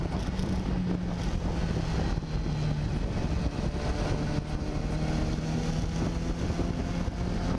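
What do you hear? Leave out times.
Sport motorcycle engine running at road speed.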